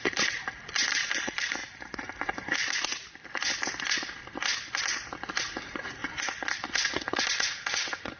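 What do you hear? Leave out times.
Handheld crackling fountain firework tube spraying sparks, giving off a dense stream of sharp crackles and pops in irregular clusters.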